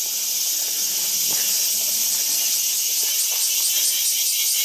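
Dense chorus of insects in the trees, a steady high-pitched buzz that takes on a rapid pulsing of about five beats a second about three seconds in. Faint footsteps on stone paving sound underneath.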